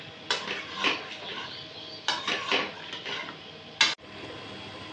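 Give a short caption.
A wooden spatula stirring chicken and potato pieces in a metal kadai, with irregular knocks and scrapes against the pan over the steady sizzle of the food frying.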